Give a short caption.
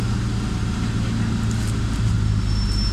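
Cabin sound of a LiAZ 5292.67 city bus under way, its compressed-natural-gas YaMZ-53624 engine giving a steady low drone with road noise.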